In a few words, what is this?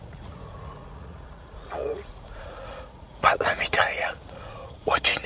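man's voice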